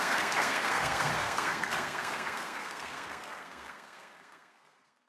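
Audience clapping. The applause fades steadily and dies away to silence about four and a half seconds in.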